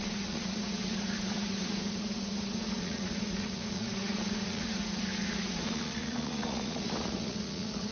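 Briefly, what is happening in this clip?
Steady hum of a hexacopter's six DJI E310 electric motors and propellers in flight, heard from on board, with wind buffeting the microphone.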